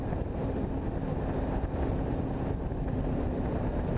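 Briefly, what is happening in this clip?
Skeeter bass boat running at speed across choppy river water: an outboard engine drones steadily under a heavy, unbroken rush of wind on the microphone.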